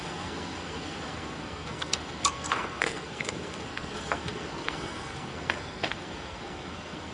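Goats crunching a hand-fed treat: a quick run of sharp crunching clicks about one and a half to two and a half seconds in and a few more around the middle, over a steady hiss.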